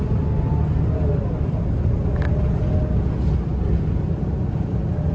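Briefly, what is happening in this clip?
Cabin noise of a moving city bus: the engine and drivetrain's steady low drone, with a fainter whine that slides up and down in pitch as the bus changes speed.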